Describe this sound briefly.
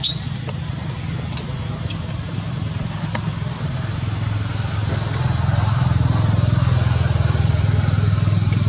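Steady low hum of a running engine.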